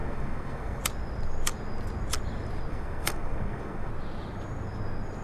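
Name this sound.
lighter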